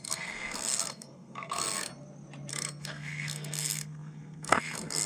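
Fishing reel running in repeated short, rattly bursts while a hooked carp is fought.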